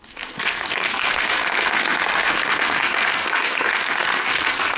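Audience applause, many hands clapping. It swells in over the first second and cuts off abruptly near the end.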